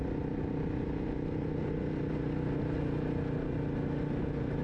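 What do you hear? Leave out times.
2006 Arctic Cat 500 ATV's single-cylinder four-stroke engine running while riding.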